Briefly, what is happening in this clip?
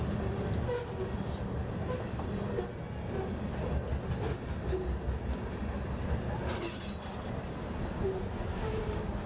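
BNSF diesel locomotive's air horn sounding the grade-crossing signal.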